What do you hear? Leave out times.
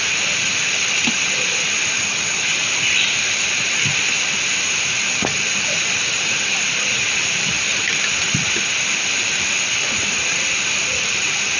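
Steady outdoor ambience beside a shallow river.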